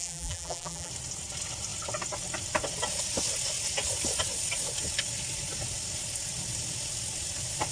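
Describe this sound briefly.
Sliced onions and carrot strips sizzling in hot oil in a frying pan, with a steady hiss that grows slowly louder. A wooden spoon stirs them, clacking and scraping against the pan now and then.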